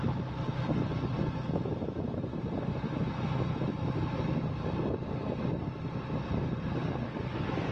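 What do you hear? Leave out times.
A vehicle driving at a steady speed: a low engine hum under a constant rush of road and wind noise.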